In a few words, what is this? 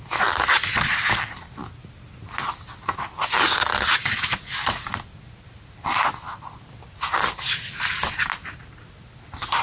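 book pages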